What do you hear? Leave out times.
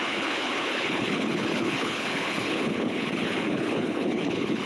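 Iguazu Falls' massive waterfall.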